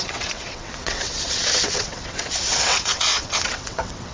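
Handling noise of a Warrior T2 lacrosse helmet being pulled on and strapped: scraping and rustling of the shell and padding against hair, with scattered small clicks and knocks as the chin strap is fastened.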